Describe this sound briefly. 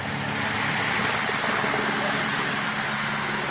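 Race-convoy motor traffic: motorcycles and a team car with engines running steadily as they pass close by, mixed with the passing bicycle peloton.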